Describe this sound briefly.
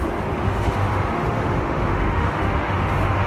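Steady wash of distant road traffic heard from high above.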